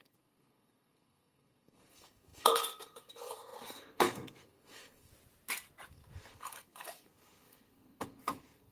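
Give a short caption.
Metal hand tools and parts clinking and clattering as they are picked up, sorted and put down.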